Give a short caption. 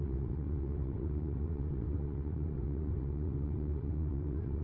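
Airbus A220 cabin noise heard from a window seat near the engine: the steady low rumble of the Pratt & Whitney PW1500G geared turbofans and the airflow during descent.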